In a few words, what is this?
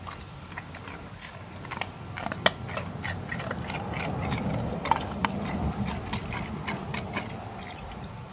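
dog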